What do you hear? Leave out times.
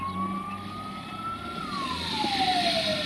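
An emergency-vehicle siren wailing faintly.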